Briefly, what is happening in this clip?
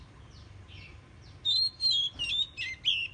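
Oriental magpie-robin singing.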